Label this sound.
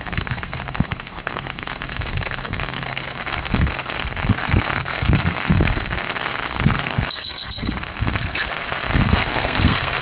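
whistle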